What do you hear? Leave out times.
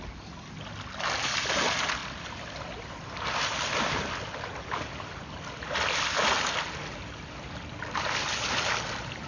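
Swimmer doing butterfly stroke.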